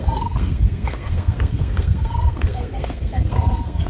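A bird repeating a short wavering call three times, over a low wind rumble and the irregular knocks of footsteps.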